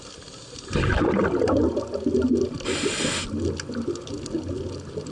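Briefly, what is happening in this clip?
Scuba regulator breathing, heard underwater.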